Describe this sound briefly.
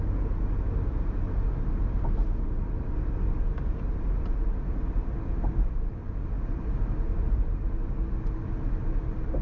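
Steady road and engine noise of a car driving.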